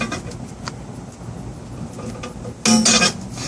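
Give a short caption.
Metal clinks and clicks of pliers and spring hardware on a rear drum brake's shoes: a few sharp separate clicks.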